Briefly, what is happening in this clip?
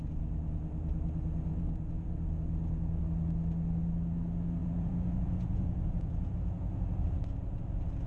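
Cabin sound of a 2011 Ford F-250 with the 6.7 L Powerstroke V8 turbodiesel cruising at about 50 mph.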